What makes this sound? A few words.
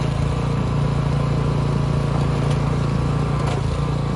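trencher engine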